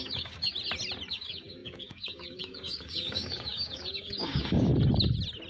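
A crowd of young chicks in a brooder peeping constantly, many short high cheeps overlapping. About four and a half seconds in there is a loud low rustle lasting under a second.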